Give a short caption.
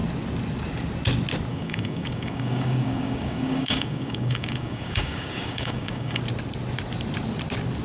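Lock pick working the pin stack of a brass Gerda Euro cylinder: scattered sharp metallic clicks.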